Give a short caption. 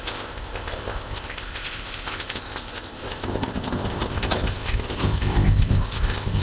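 Mountain bike rolling fast down a rocky dirt trail: tyres crunching over gravel and the bike rattling and knocking over bumps, with wind rushing over the microphone.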